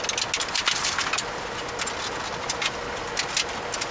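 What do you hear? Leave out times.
Sped-up clatter of handling: many quick clicks and knocks of cables, plugs and hardware being moved.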